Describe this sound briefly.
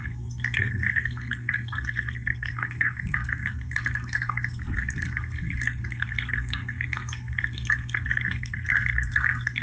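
Irregular dripping, trickling sound: many quick soft ticks running on over a low steady hum.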